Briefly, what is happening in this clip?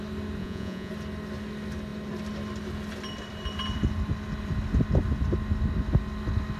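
Caterpillar compact track loader's diesel engine running steadily as the machine tracks forward grading soil with a front blade, growing a little louder as it comes nearer.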